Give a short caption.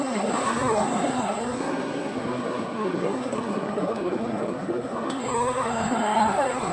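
Car assembly-line machinery noise: a steady mechanical din with short high-pitched whines coming and going and occasional knocks, with faint voices.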